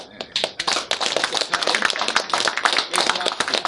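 An audience applauding: dense hand-clapping that starts abruptly and swells within the first second.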